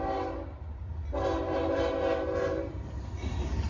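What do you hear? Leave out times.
Diesel locomotive's multi-note air horn sounding four blasts, the third the longest and the last one short, over the low rumble of a passing freight train.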